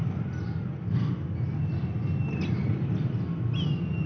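Small birds chirping, with two short high held notes around the middle and near the end, over a steady low rumble.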